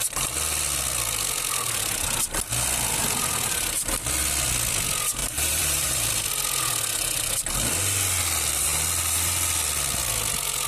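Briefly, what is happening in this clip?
Hot Renault Clio 2 petrol engine revved repeatedly with the accelerator, the engine note rising and falling over and over. The owner says the engine feels choked (hesitant) when accelerating hot, and he is unsure whether the combustion is wrong.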